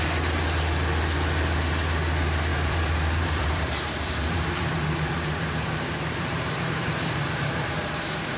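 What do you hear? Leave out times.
Van engine idling.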